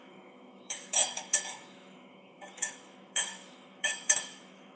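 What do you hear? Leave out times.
Spoon clinking and tapping against kitchen bowls while ingredients are measured out.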